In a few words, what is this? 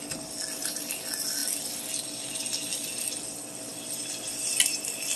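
frying pan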